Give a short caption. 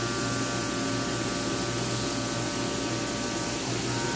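CNC milling machine cutting the edge chamfer on an aluminium plate under flood coolant. A steady spray hiss runs under the spindle and cutter tones, which step to new pitches a few times as the tool path moves along the edge.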